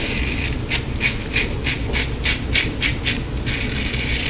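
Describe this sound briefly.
LASSCo BBS-1 stainless steel safety razor with a Gillette Silver Blue blade scraping through lathered stubble on the neck and jaw in an against-the-grain pass.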